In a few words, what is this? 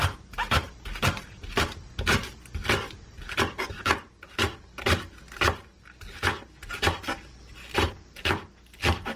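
knife chopping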